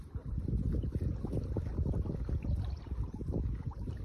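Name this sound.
wind, horse grazing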